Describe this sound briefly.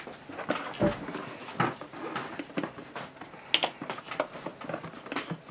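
Hands working leather and small tools on a workbench: irregular rubbing and rustling with scattered sharp clicks and taps.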